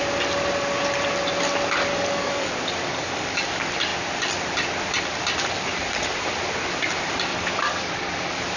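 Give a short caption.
Hot oil sizzling and bubbling in a wok as a crab omelette deep-fries, with steel ladles clicking and scraping against the wok.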